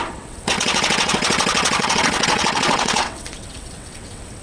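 Airsoft mini Uzi firing on full auto: a short burst at the very start, then a longer burst of rapid, even shots that stops about three seconds in.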